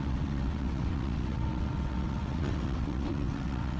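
Diesel engine of a Volvo EC55D mini excavator running steadily with a low rumble.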